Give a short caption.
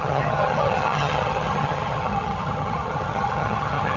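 City street traffic heard from inside a vehicle: a steady low engine rumble that swells and eases as traffic moves.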